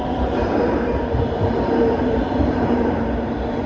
Soundscapes > Urban
ratikka6 copy
tram, vehicle